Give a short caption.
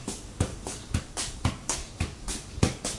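Football being juggled with the feet.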